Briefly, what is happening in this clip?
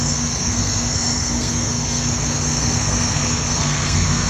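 Steady high chirring of insects such as crickets.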